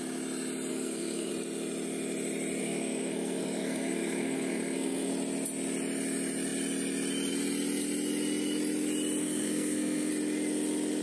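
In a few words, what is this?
engine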